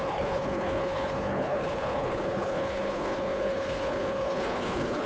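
Stainless-steel static rotary dryer running: a loud, steady machine noise with a steady whine through it, very noisy.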